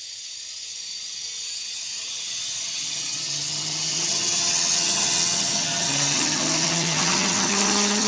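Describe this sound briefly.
Washing machine motor spinning up under dimmer speed control.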